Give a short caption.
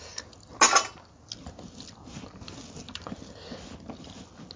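Close-miked eating sounds: chewing and lip smacking of chicken curry and rice.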